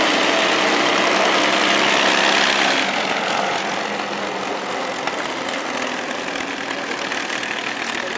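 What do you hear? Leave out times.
Avro Lancaster's four Rolls-Royce Merlin V12 engines running as the bomber taxies up and past, a dense propeller-and-engine drone.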